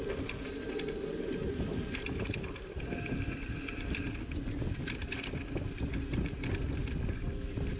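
An engine running steadily with a heavy low rumble and hum, with scattered light rattles and ticks over it.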